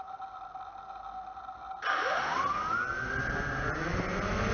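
Walkera Tali H500 hexacopter's electric motors and propellers spinning up about two seconds in: a rising whine that levels off into a steady drone, over a steady high tone heard before the start.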